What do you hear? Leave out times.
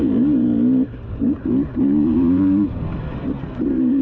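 Enduro dirt bike engine revving up and dropping back in short bursts, one after another, as the throttle is opened and shut, with a few sharp knocks in between.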